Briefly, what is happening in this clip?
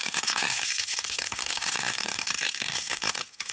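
Electric arc welder crackling steadily as a steel rock slider is welded onto a Jeep frame.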